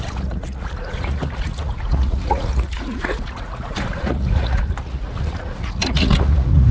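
Wind buffeting the microphone in a low rumble, with water slapping against a kayak's hull in short, irregular knocks and splashes.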